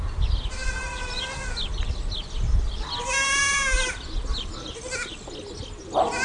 a farm: our little friends, and cars
Province of Teramo, Italy